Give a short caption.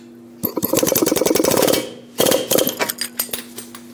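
Pneumatic air hammer rattling against the CV axle end in the wheel hub in three bursts.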